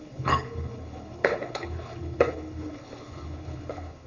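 Metal spoon stirring oats in a stainless steel pot, clinking against the pot's side about four times.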